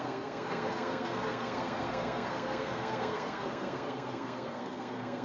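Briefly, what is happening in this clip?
Precision Matthews PM 1228 benchtop metal lathe running with its spindle and chuck spinning: a steady motor and gear-train hum.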